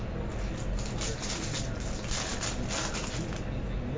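Foil trading-card pack wrapper being crinkled and torn open, a run of crackles with two sharper snaps a little after halfway.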